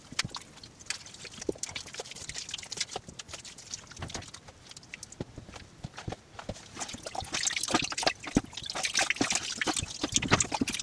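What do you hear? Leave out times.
Hands setting wet mud and stones along the top of a stone wall: scattered knocks and taps of stone.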